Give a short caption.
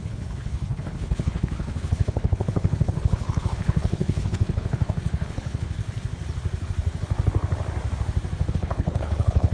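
Low, steady rumble of a car driving, heard from inside the car.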